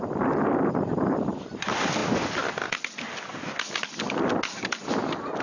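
A flock of Canada geese honking as they come in over decoys, broken about two and a half seconds in by a rapid volley of about ten shotgun shots from several hunters, fired in quick pairs and singles over about three seconds.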